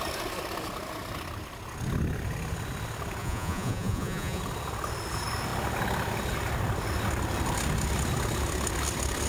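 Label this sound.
diesel locomotive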